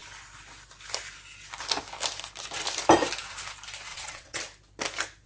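Baking paper being peeled off the underside of a sponge cake layer: irregular soft rustling and crinkling of the paper, coming away easily.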